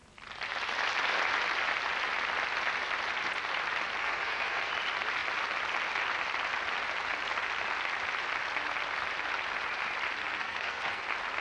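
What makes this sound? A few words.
audience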